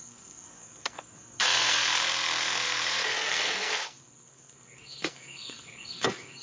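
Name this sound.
power saw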